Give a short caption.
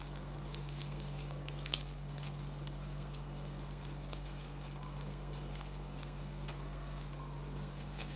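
Paper being handled and folded by hand: scattered crinkles, rustles and light taps over a steady low hum.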